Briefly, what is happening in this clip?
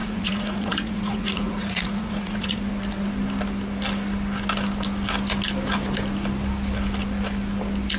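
A person chewing close to the microphone, with frequent short, sharp crunches scattered throughout as she bites into food. A steady low hum runs underneath.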